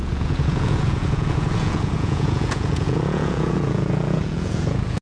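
Motocross bike engines revving hard, with a rising engine note in the second half. The sound cuts off abruptly about four and a half seconds in.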